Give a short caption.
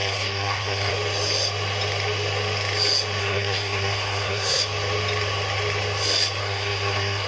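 Wood lathe motor humming steadily while a cutting tool shaves a spinning wooden spindle, the cutting noise coming and going in passes.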